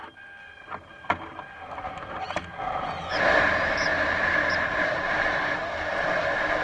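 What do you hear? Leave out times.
Sound picked up by the camera on board a small unmanned glider just released from its stratospheric balloon: a thin steady whine with scattered clicks and rattles from the airframe.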